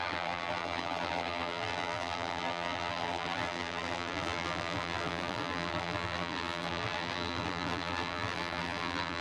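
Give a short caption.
The four jet engines of a Boeing 747-400, loud and steady, as the airliner rolls out along the runway after landing. A continuous roar with a few faint steady whistling tones, swelling slightly now and then.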